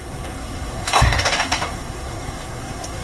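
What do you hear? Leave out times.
Metal engine parts being handled on a workbench: a snowblower engine's cylinder and crankcase give a few light clicks.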